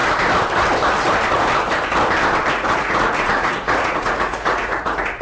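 A room full of people applauding: a dense round of clapping that thins into separate claps near the end.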